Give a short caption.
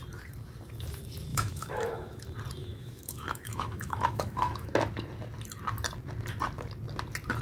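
Close-up chewing of a mouthful of soft red clay paste.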